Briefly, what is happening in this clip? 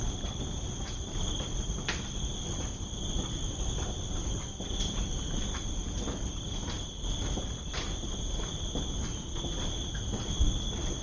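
Crickets chirring steadily in several high-pitched bands without a break, over a low rumble with scattered soft thumps.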